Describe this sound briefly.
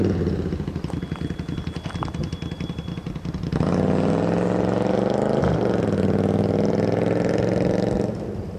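An engine running close by.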